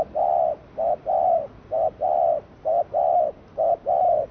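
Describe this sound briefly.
Spotted dove cooing ('gù').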